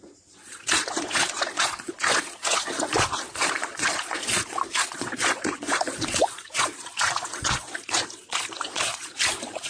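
Wet mangrove mud crackling and trickling: a dense, irregular run of small clicks and pops that starts about half a second in.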